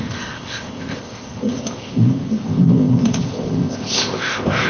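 Near-quiet room tone with two quick double clicks about a second and a half apart, typical of a computer mouse, over a faint low murmur.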